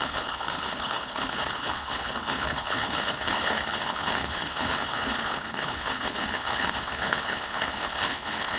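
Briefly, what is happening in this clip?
Steady electrical hum with a few light clicks.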